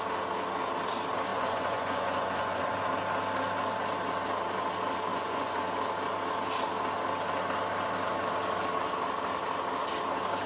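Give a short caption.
SS70 electric meat slicer running steadily with a constant motor hum and whine while slicing sheets of paper into strips.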